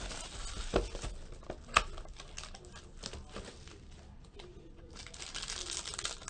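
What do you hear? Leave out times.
Plastic wrapper of a 2016 Panini Gala football card pack crinkling and tearing as it is opened by hand, with the cards inside handled and slid out. The crinkling comes in irregular spells, with a few sharp crackles.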